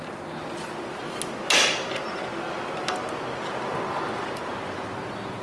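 Hands fitting the blower motor's plastic bracket and starting its screws by hand: a few light clicks and one sharp knock about one and a half seconds in, over a faint steady background hum.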